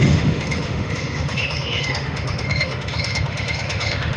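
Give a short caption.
A vehicle engine running steadily under light metallic rattling as the loaded mill cart rolls along the road.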